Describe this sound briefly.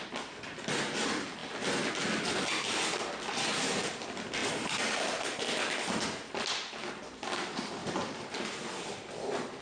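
Brown paper and plastic wrapping on a parcel being slit with a knife and torn off by hand: irregular rustling, crinkling and ripping.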